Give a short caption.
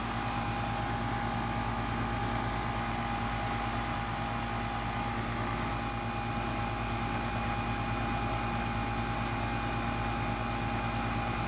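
Air-conditioning condenser unit running, its compressor and condenser fan giving a steady rush of air with a steady hum.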